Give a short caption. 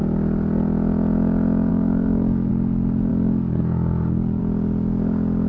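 KTM 1290 Super Duke R's V-twin engine heard on the move, its note repeatedly climbing and dropping as the bike accelerates, shifts and rolls off the throttle.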